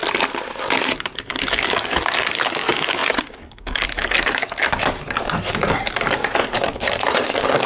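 Clear plastic blister packaging crinkling and crackling as hands bend and pull it to free a toy playset and its figures, with a short pause a little past halfway.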